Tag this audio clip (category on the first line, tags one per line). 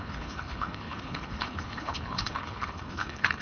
Sound effects > Vehicles
idle-speed
studded-tyres
asphalt
car
winter